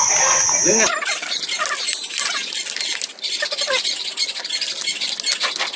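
Fresh banana leaves rustling and crackling as they are rolled up by hand around a fish, a dense run of small crisp crackles.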